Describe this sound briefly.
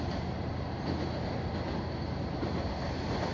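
Interior sound of a KiHa 48 diesel railcar running: a steady engine drone and rolling wheel noise with occasional clacks over rail joints.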